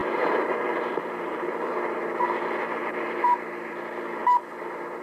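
Shortwave broadcast heard through static: a steady hiss with faint hum tones, then three short beeps one second apart, the last one the loudest.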